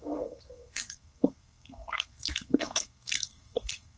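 Close-miked wet mouth sounds: a brief low hum in the first second, then a string of sharp lip smacks and tongue clicks, as at the end of chewing.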